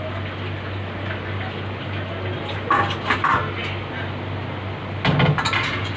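Metal pot clattering against a stainless steel bowl as cooked instant noodles are tipped out of it: a burst of knocks about two and a half seconds in and another near the end, over a steady background hum.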